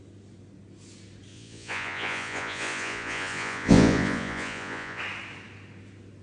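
A judoka thrown onto the tatami lands in a breakfall: one heavy thud about three and a half seconds in. It comes amid a rushing noise that starts about one and a half seconds in and fades out after the landing.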